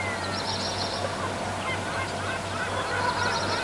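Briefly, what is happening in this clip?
Birds calling.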